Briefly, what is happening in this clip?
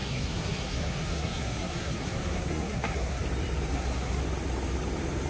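Engines of a large multi-deck river passenger launch running steadily as it passes at speed, a low drone that grows gradually louder, with the wash of its bow wave.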